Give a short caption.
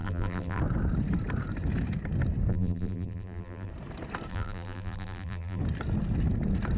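Mountain bike descending a dry dirt trail: knobby tyres crunching over the dirt and the bike clattering over bumps, with wind rushing on the microphone, in surges as the speed rises and falls.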